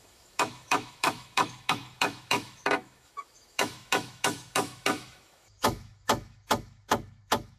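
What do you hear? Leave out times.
Steel-headed hammer driving nails into a wooden beam.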